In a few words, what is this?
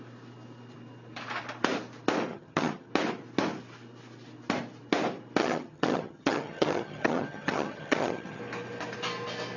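knocking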